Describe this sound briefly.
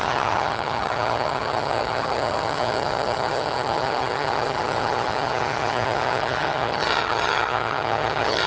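Norfolk Southern diesel freight locomotives approaching and passing, engines running under a steady rumble.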